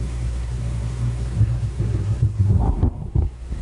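Steady low hum with an even hiss, as from a room's microphone and amplification system, with a few faint, indistinct voice sounds in the second half.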